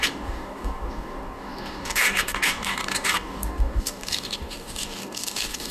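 Wooden spoon scraping soft avocado flesh out of the skin into a glass bowl, a run of soft scrapes with one sharper scrape about two seconds in. Then comes the crackle of eggshell being peeled off a hard-boiled egg.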